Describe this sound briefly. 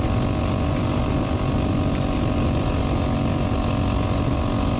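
Racing kart engine running hard at steady, high revs through laps of the track, over a constant rushing noise.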